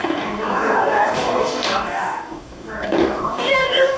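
Children's voices talking quietly, with a single sharp tap of wooden blocks a little before the middle.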